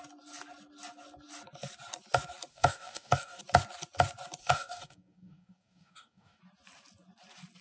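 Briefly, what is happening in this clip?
Chef's knife slicing a crisp green apple into matchsticks on a wooden cutting board.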